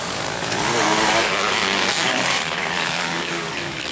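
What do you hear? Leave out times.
Motocross bike engines revving hard and backing off again and again, the pitch rising and falling with each burst of throttle as the bikes pass.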